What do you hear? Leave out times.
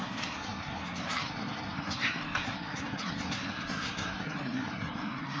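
Wing Chun gor sau sparring: irregular sharp slaps and taps of forearms and hands meeting as the two partners strike and block, over a steady rushing background noise.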